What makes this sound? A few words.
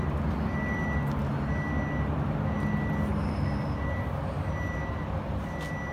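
truck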